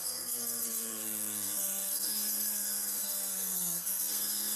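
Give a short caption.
Small rotary tool with a thin cut-off disc running with a steady whine.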